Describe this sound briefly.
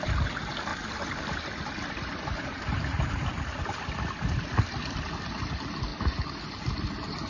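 A small, shallow creek trickling: a faint, steady rush of running water, with a few brief sharp clicks.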